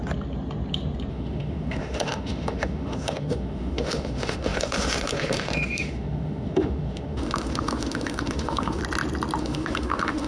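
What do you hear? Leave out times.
Plastic snack wrappers crinkle and click as they are handled.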